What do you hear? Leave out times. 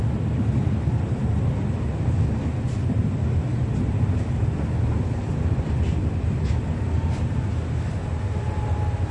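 Tram running along its rails, heard from inside the passenger saloon of a 71-631-02.02: a steady low rumble of wheels and running gear, with a faint thin high tone that comes and goes.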